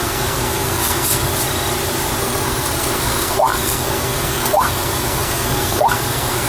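Samsung Galaxy S3's water-drop touch sound from its loudspeaker, three short blips rising in pitch, about a second apart, as the screen is tapped through menus. A low steady room hum lies under them.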